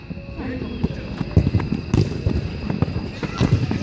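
Soccer players running on artificial turf: a string of dull thuds from feet and the ball being kicked, with a couple of sharper knocks near the middle. Players' voices call out now and then.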